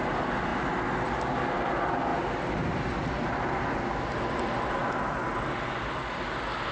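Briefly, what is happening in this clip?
Twin Rolls-Royce Trent engines of a Boeing 777 at climb power just after takeoff: a loud, steady jet noise with whining fan tones that glide down in pitch as the airliner passes.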